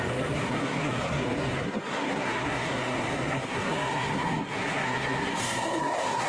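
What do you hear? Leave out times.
A passenger train running along the track, heard from its open-air viewing carriage: a steady, loud rush of wheel, rail and wind noise with a low rumble that comes and goes.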